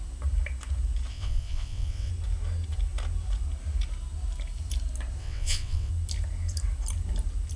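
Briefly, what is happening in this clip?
Mouth sounds close to a phone's microphone: scattered wet clicks and smacks of lips and tongue, over a steady low rumble.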